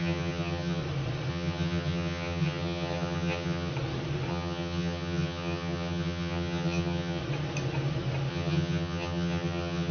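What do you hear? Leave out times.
Laboratory fume hood's extraction fan running with a steady, loud low hum.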